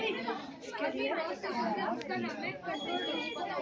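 Indistinct talking from several people at once, a steady babble of voices in a large room.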